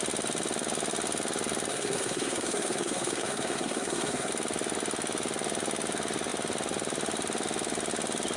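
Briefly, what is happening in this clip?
A steady engine drone runs throughout.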